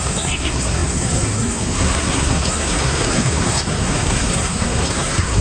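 Water splashing and sloshing as young lions step through a shallow marshy pool, with a few faint high chirps about half a second in and again near the end.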